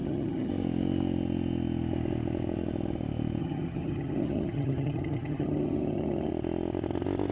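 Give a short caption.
Pit bike engine running under way, revving up and down as it is ridden, the pitch climbing and dropping several times with the gear changes.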